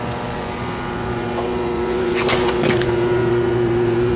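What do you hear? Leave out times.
Rademacher FPA cracker sheeter running, its electric roller drive giving a steady electrical hum.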